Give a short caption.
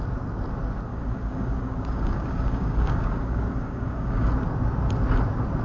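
Steady in-cabin driving noise from a car travelling a country road at about 70 km/h: engine hum and tyre rumble, with a few faint ticks.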